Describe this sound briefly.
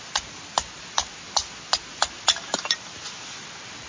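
Hatchet splitting kindling on a rock.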